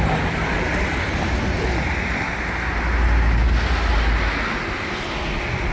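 City road traffic going past: a steady rushing wash of car noise, with a low rumble that swells about two and a half to three and a half seconds in as a vehicle passes.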